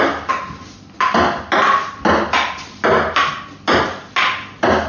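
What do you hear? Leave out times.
Table tennis rally on a wooden dining table.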